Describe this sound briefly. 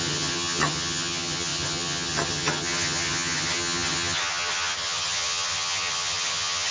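Vegetables and oyster mushrooms sizzling as they stir-fry in oil in a pan.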